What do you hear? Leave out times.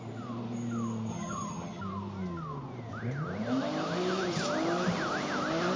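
BMW E36 3 Series Compact rally car's engine under load on a gravel stage.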